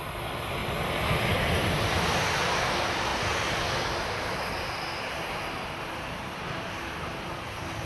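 SBB Re 6/6 electric locomotive hauling a freight train past: a broad rush of rolling and running noise that swells to a peak about one and a half seconds in, then slowly fades.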